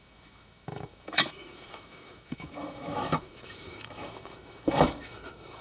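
Handling noises from the backhoe seat and its steel mounting hardware being worked on: a sharp click a little over a second in, faint rubbing and small knocks, then a louder knock about five seconds in.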